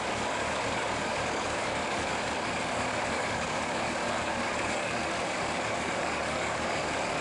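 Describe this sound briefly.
Four-wheel Rolligon's engine running steadily as the vehicle moves slowly.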